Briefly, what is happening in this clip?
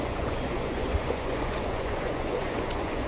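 Steady rushing outdoor noise, with a few short sharp clicks.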